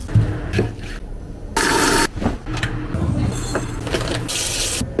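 Close-up kitchen handling sounds: a few light clinks and knocks, with bursts of rustling from plastic grocery packaging being unpacked, and a sharper knock near the end.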